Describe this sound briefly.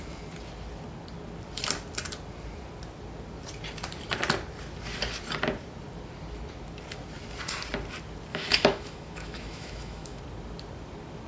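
Double-sided craft tape and a small paper strip being handled on a cutting mat: a series of short, irregular rasps and crinkles as the tape is pulled, pressed down and its backing peeled away.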